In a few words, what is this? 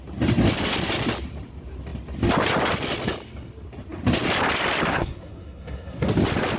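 train wheels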